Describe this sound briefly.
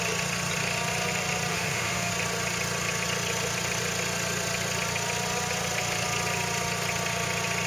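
Modified off-road 4x4's engine idling steadily.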